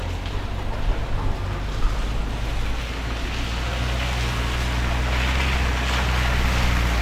ул. 50-летия ВЛКСМ, Челябинск, Челябинская обл., Россия - Chelyabinsk, Russia, evening, passers-by walking in the snow, passing cars
Chelyabinsk, Russia, evening, passers-by walking in the snow, passing cars
recorded Zoom F1 + XYH-6